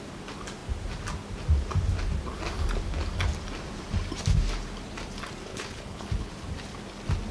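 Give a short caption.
Close-up chewing of a mouthful of raw agati (Sesbania grandiflora) flowers: irregular soft crunches and wet mouth clicks.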